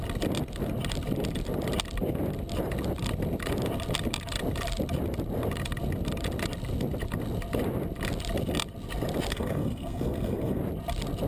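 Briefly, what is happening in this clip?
A 36-inch Coker unicycle tyre rolling down a dirt and gravel trail, a steady low rumble of rolling and wind noise on the camera's microphone, broken by many small crunches and knocks from the tyre over stones and ruts.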